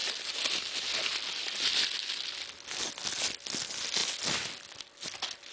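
Plastic packaging and bubble wrap being handled, a dense irregular crinkling and crackling with many small clicks that eases off a little near the end.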